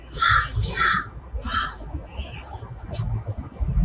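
A bird calling faintly in the surrounding bush: three short, harsh calls in the first two seconds, then only a few weaker traces.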